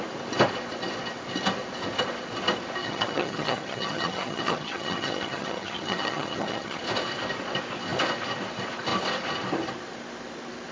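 Miele W3033 front-loading washing machine's drum turning in the wash, the wet cotton blanket tumbling and water sloshing with irregular taps and splashes. The drum stops about nine and a half seconds in.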